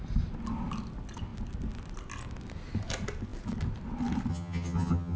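A glass liquor bottle being handled and its screw cap twisted off: scattered clicks and knocks of cap and glass, the loudest under half a second in.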